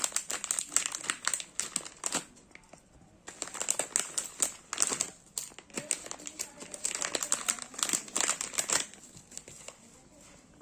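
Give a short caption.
A thin clear plastic bag crinkling and rustling as hands open it and rummage inside, in three long bouts with short pauses between them.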